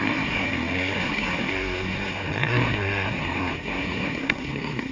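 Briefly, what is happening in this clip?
Dirt bike engine.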